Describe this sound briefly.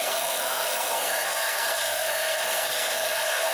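Bench belt sander running with an 80-grit belt while a steel axe head is pressed against it: a steady abrasive grinding over the motor's hum, rough-sanding away grinder marks.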